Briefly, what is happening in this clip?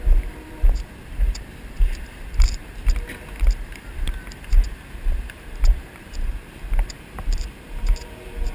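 Footfalls jolting a body-worn GoPro.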